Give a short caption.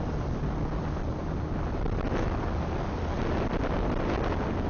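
Loud, steady wind rumble on a helmet-mounted action camera's microphone during a motorcycle ride, with the bike's road and engine noise mixed underneath.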